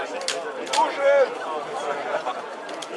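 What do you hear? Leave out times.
Indistinct chatter of several people talking at once.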